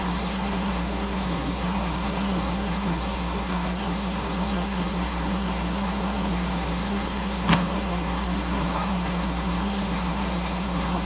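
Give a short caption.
Steady electrical hum with faint room tone in a quiet hall.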